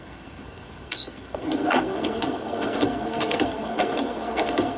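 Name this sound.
sewing machine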